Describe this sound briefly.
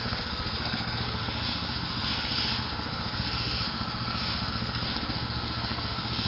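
Small engine running steadily at one constant speed, as on a gas-powered washing or spraying rig.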